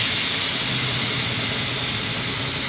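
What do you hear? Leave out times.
Steady hiss from a car-wash hydraulic lift being let down.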